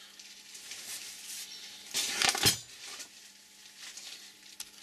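Workshop handling sounds: faint rustling, then a short cluster of knocks about halfway through as a heavy cast-iron counterweight is set down on the wooden workbench, with a couple of small clicks near the end.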